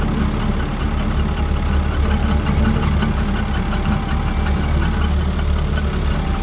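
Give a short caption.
Engine of a truck-mounted boom loader running steadily at idle while the boom lifts a pallet of beehives.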